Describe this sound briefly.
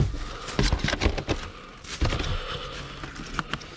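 Food packaging being handled and shifted about in a dumpster: plastic crinkling, scraping and clicking.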